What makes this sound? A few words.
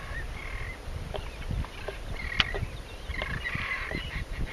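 water lapping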